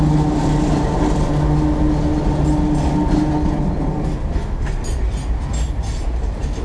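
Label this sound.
freight train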